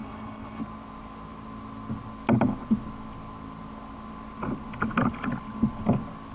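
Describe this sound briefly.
Knocks and thumps on a plastic kayak hull as a landed cobia is hauled aboard and laid across the deck.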